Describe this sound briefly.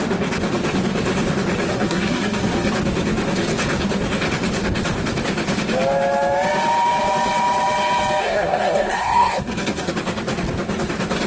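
Steam locomotive 76084, a BR Standard Class 4MT 2-6-0, working hard, its rapid exhaust beats and the carriage wheels on the rails heard through an open carriage window.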